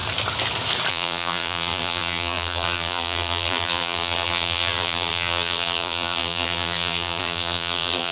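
Green eggplant pieces deep-frying in hot oil in a pan: a steady sizzle, with more raw pieces being added to the oil.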